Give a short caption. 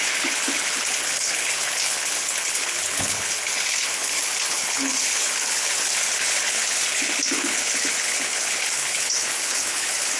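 Turon (saba banana rolled in lumpia wrappers) being laid into hot cooking oil and deep-frying.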